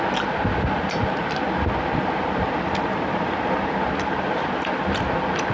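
A person chewing and smacking while eating chicken curry and rice by hand, with scattered soft mouth clicks over a steady background hum.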